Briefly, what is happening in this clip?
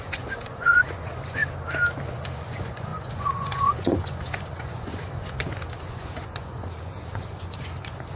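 Footsteps on a wooden boardwalk.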